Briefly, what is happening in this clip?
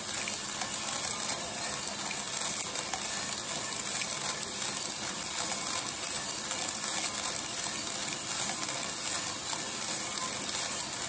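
Green coffee beans, a 1 kg batch, tumbling and rattling in the rotating drum of a 3 kg Mill City roaster turning at about 40 rpm.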